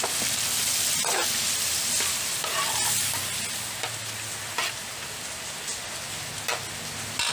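A metal spatula scrapes and clanks against a stainless-steel wok while pork belly sizzles in the hot liquid in the pan. The spatula strikes come about eight times, the two loudest near the end.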